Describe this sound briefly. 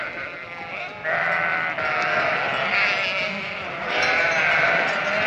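A flock of sheep bleating continuously, many calls overlapping.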